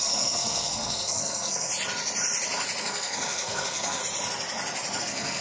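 A truck's air compressor and engine running steadily with a loud, even hiss while a gauge on the air line reads the compressor's output pressure.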